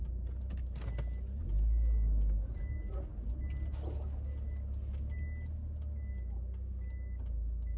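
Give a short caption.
Mitsubishi Lancer Evolution running over a disused road: a low, steady engine and road rumble with occasional sharp knocks and clatters.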